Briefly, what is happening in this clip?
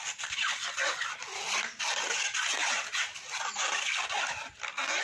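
Copper winding wire being pulled and unwound off a transformer coil by hand.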